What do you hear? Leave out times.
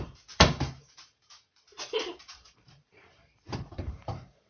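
A water bottle hitting a wooden table.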